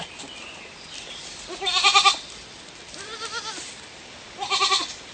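Goats bleating: two loud, wavering bleats about three seconds apart, with a fainter bleat between them.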